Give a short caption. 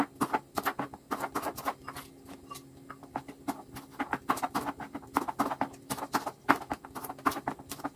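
Kitchen knife slicing green beans on a plastic cutting board.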